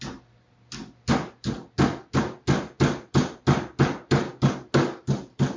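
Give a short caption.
Hammer tapping along the edge of thin sheet metal laid on a wooden table, folding the edge down to form a seam.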